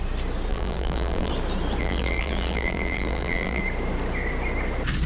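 Birds chirping in short, repeated high notes over a steady low outdoor background hum; the chirps begin about a second in and stop shortly before the end.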